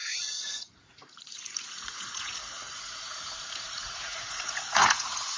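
Carbonated soda fizzing in a glass of ice after being poured from a can: a faint, steady hiss. A brief, louder bump about four and a half seconds in.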